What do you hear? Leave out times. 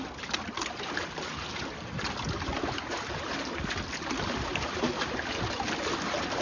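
Small waves lapping and splashing against a wooden jetty's pilings, with wind buffeting the microphone in irregular low rumbles.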